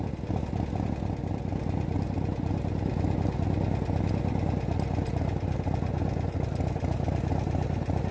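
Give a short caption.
Harley-Davidson V-twin motorcycle engine running under way, muffled as if heard from inside a backpack.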